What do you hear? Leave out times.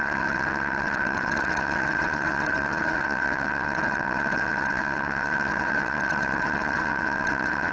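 Motorcycle engine running at a steady cruise, heard from a camera on the moving bike, over constant wind and road noise.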